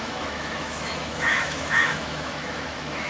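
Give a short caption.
Birds calling with short, sharp calls, about seven of them.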